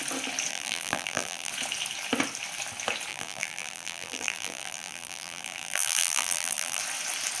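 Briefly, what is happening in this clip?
Masala-coated sardines frying in hot oil in a kadai.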